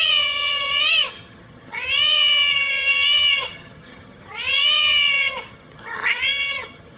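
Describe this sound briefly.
A cat meowing over and over.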